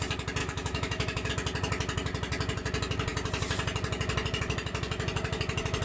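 Engine of a motorized outrigger bangka running steadily under way, with a fast, even pulse.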